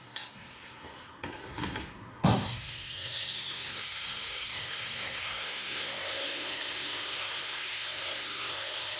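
Washing-machine universal motor wired as a series motor, switched on with a click about two and a half seconds in and running up unloaded. Its whine climbs steeply, then keeps creeping higher over a steady hiss. With no load, the series-wound motor's speed is not self-regulating and runs up toward overspeed.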